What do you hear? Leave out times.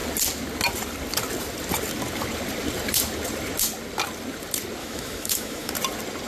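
Water running steadily in a stream.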